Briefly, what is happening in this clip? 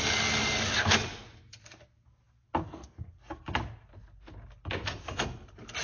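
Cordless driver spinning in two runs as it drives bolts into a plastic center-console panel.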